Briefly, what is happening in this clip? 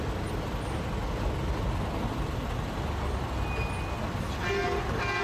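Steady low rumble of road vehicles.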